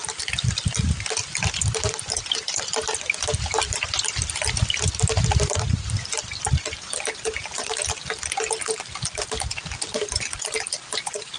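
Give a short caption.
Water lapping and splashing, with many sharp, irregular clicks and knocks.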